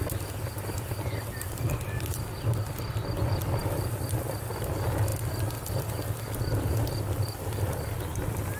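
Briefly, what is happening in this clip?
Wood campfire crackling, with scattered sharp pops over a steady low rumble. A faint, high, pulsing insect trill, like a cricket's, runs steadily behind it.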